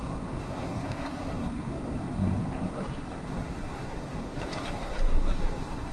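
A spinning rod and reel working a hooked bass: the reel being wound in, with small clicks and knocks of handling over a low rumble of wind and water against the boat. A heavy thump comes near the end.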